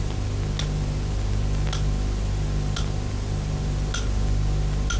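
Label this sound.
wire bonder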